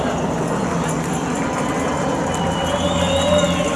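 Outdoor race-course ambience: a steady noisy background with indistinct distant voices.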